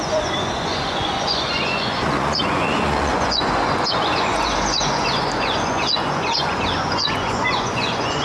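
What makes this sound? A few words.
birds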